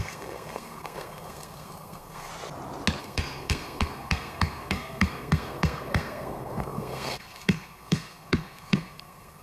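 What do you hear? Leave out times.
Wooden tent stake being hammered into the ground.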